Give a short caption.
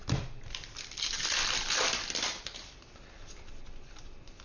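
Trading cards being flipped through by hand, the glossy cards sliding and rubbing against each other.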